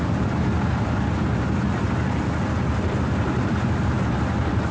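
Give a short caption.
Motorized rice thresher running steadily as bundles of rice stalks are fed into it to strip off the grain: a loud, constant machine drone with a low hum.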